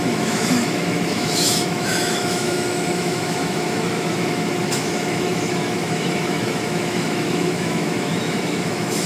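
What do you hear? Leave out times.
Automatic car wash machinery running.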